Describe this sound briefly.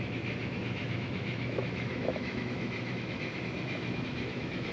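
A steady whir and hiss.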